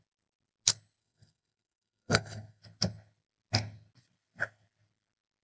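Hot glue gun being handled on a cutting mat: five short, sharp knocks and clicks spread over about four seconds, with near silence between them.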